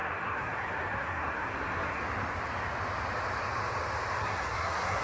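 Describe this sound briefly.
Boeing 757-200 freighter's two Rolls-Royce RB211-535E4 turbofans running at takeoff thrust during the takeoff roll: a steady, even jet rumble and rush with no breaks.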